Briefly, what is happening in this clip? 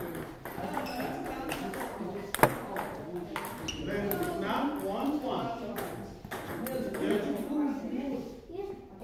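Table tennis balls clicking off bats and tables in many quick, irregular strikes from several games at once.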